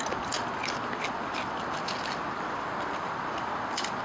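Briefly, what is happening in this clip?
A raccoon crunching potato chips: irregular crisp crackles, a few closely spaced clicks at a time.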